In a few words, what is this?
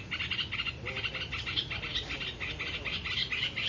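animal chorus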